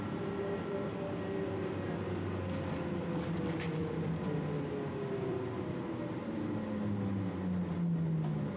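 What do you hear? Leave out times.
Interior sound of an NAW trolleybus under way.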